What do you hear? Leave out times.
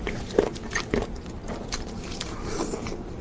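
Close-miked eating of braised pork ribs: irregular crunchy bites and chewing as meat and gelatinous cartilage are torn off the bone, with a faint steady low hum underneath.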